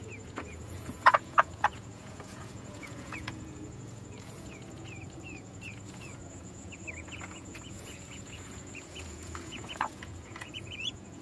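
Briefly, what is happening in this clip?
A broody hen clucking low in her nest while newly hatched ducklings peep in many short, high chirps. A few sharp knocks or taps now and then stand out as the loudest sounds.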